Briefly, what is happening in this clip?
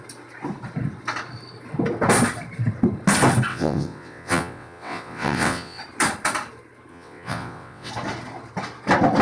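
AMF 82-70 bowling pinsetter running its cycle: irregular metallic clanks and knocks from its moving linkages and pins over a faint steady motor hum.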